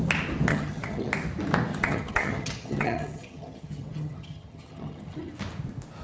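Footsteps on a stage floor, a steady run of sharp steps about three a second for the first three seconds, then fading.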